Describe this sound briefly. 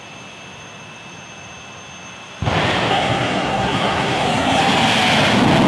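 Jet dragster's turbine engine whining steadily at the starting line.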